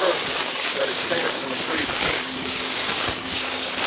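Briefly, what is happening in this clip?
Pressure washer jet spraying water onto a concrete slab: a loud, steady hiss over a low, even hum.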